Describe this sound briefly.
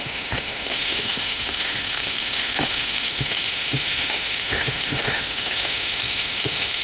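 Prawns and sliced onions frying in hot oil in an aluminium pot, with a steady sizzle, and a spatula scraping and clicking against the pot as they are stirred.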